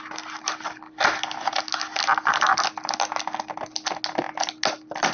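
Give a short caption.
Plastic card-pack wrapping crinkling and tearing as a box of trading cards is opened and the pack handled.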